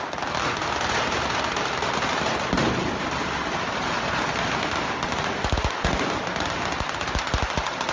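Fireworks mounted on the ceremonial cart going off in a loud, continuous staccato crackle over a steady hiss. From about five seconds in, heavier bangs stand out in quick succession.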